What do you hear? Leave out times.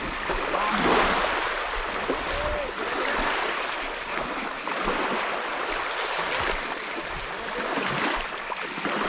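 Small waves washing on a sandy shore.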